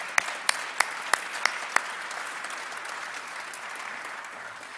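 Audience applauding. A few loud single claps close to the microphone come about three a second over the first two seconds, over the general clapping, which then dies away near the end.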